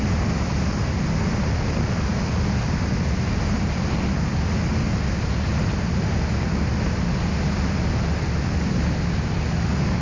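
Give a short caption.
Steady drone of a single-engine light aircraft's engine and propeller in flight, mixed with heavy wind rushing over the microphone. The sound holds at one level throughout, deepest and strongest in the low end.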